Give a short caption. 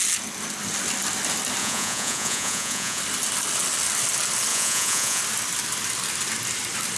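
Plarail Advance toy trains running on plastic track: a steady whirring of their small battery motors and gears, with the wheels rattling along the track.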